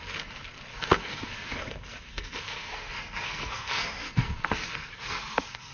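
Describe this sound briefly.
Paper and plastic packaging rustling as a cardboard box is unpacked by hand, with several sharp taps and knocks.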